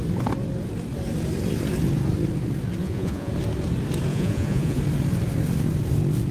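A small engine running steadily at idle, with a few light clicks over it.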